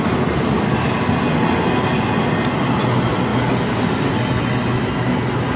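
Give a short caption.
Double-stack intermodal container cars rolling past close by: a steady rumble and rattle of steel wheels on rail.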